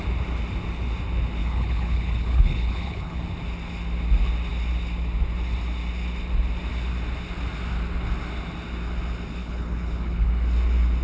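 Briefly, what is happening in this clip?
Outboard motor of an inflatable boat running steadily, with wind rumbling on the microphone and the hull knocking on the waves now and then.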